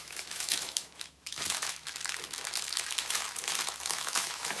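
Clear plastic film on a diamond painting canvas crinkling as the canvas is handled and rolled up by hand, with a brief lull a little over a second in.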